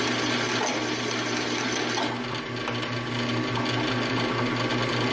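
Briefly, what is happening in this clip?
WEN 4225 15-inch drill press at about 300 RPM driving a 5/8-inch high-speed-steel bit through one inch of hot-rolled steel: a steady motor hum under the hiss and grind of the cut. The cutting noise drops back and picks up again a few times, with scattered sharp clicks.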